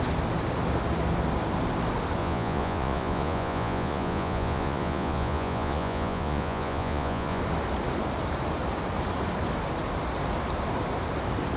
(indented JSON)
{
  "title": "Palisades W Trail, Atlanta, GA, USA - Calm River",
  "date": "2020-10-01 16:42:00",
  "description": "A calm section of the Chattahoochee river. Water and insects are audible throughout the recording. There's a constant hum of traffic in the background due to close proximity to the highway.\nRecorded with the unidirectional microphones of the Tascam Dr-100miii. Minor EQ was done in post to reduce rumble.",
  "latitude": "33.88",
  "longitude": "-84.44",
  "altitude": "237",
  "timezone": "America/New_York"
}